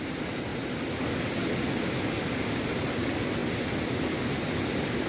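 Shallow rocky stream running over stones and pebbles, a steady rushing of water.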